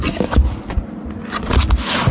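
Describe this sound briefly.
Comic books being packed for shipping: plastic and packing material scraping and crackling as they are handled, with scattered sharp taps and knocks, over a steady hum.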